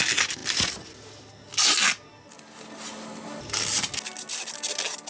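Blue adhesive tape being pulled off its roll and wound around a yanagiba knife blade. It comes as a few short ripping pulls, then a longer stretch of tearing in the second half.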